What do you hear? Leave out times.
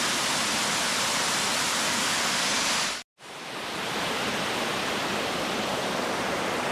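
Water of a woodland brook cascading over rocks in small waterfalls, a steady full rush, broken by two brief cuts.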